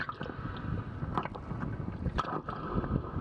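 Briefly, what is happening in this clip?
Underwater sound from a homemade hydrophone lowered into a river: dense crackling and clicking over a steady watery rush, with gurgling and drips.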